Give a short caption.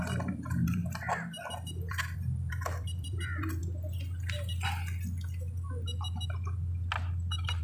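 Clicks, knocks and rustling of plastic parts as a battery is fitted and wired into an RC boat's hull.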